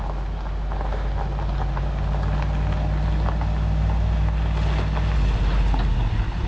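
A pickup-based tow truck's engine running as the truck backs up, growing louder as it comes closer. The engine note changes about five and a half seconds in.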